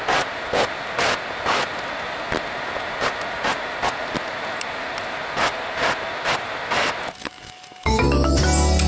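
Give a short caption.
Drill press running steadily, its motor whine constant.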